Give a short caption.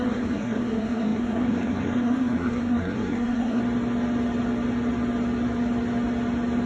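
Electric potter's wheel running at a constant speed, its motor giving a steady hum.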